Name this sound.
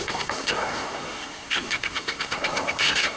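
footsteps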